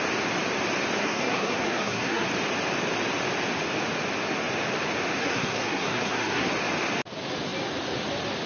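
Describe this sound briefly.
Swollen, muddy Trishuli River in flood, rushing steadily.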